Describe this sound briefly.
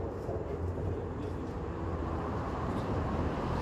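Road traffic.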